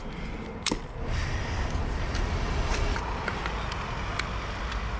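Sharp plastic clicks from handling a van's clear side indicator lens and twisting its bulb holder into place: one at the start, one about a second in and one near the end. A steady low rumble runs underneath from about a second in.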